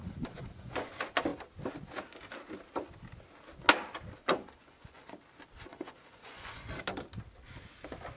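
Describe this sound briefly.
Tin snips cutting through a thin plastic plant pot.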